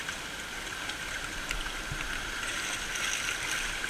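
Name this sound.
river water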